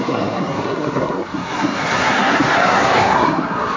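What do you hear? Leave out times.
Road traffic on a bridge: city buses and cars passing one after another.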